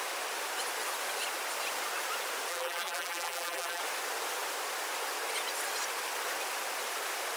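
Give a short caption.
Steady rush of river whitewater pouring over a standing wave.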